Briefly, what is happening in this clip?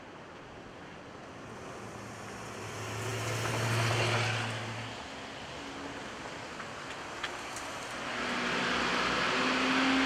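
Street traffic.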